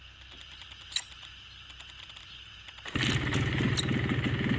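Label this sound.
motorcycle engine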